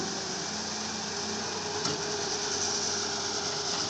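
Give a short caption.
Halla HE 130W wheeled excavator's diesel engine running steadily under load as it digs and loads soil, with a few short knocks from the working bucket.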